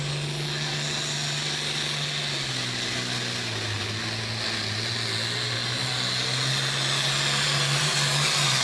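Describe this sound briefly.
Turbocharged International 1066 pulling tractor's engine under full load, dragging a weight-transfer sled.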